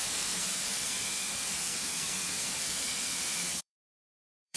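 Steady rushing hiss of a single-engine light plane's cockpit noise (engine, propeller and airflow) during the landing roll, with a faint steady high tone over it. The sound cuts out to total silence for about a second near the end, then returns.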